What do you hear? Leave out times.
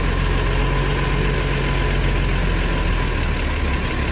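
A large forklift's engine idling steadily with a low hum.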